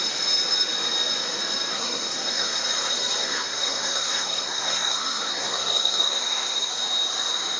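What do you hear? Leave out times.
Kawasaki T-4 jet trainers' twin turbofan engines at taxi power, a steady high-pitched whine in several tones over a rushing noise.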